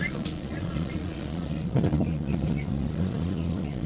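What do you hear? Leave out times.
Steady low engine and road rumble heard inside a moving car's cabin.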